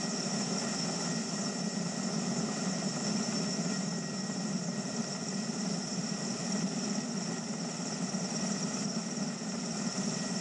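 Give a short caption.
Erickson S-64 Aircrane heavy-lift helicopter running steadily, its twin turbine engines and rotor giving a constant noise with steady high whining tones over it.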